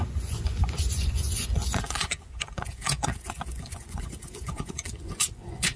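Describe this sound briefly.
Screwdriver working the throttle base-plate screws of a Rochester Quadrajet carburetor: faint scraping and scattered small metal clicks.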